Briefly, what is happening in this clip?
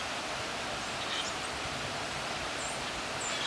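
Outdoor rural ambience.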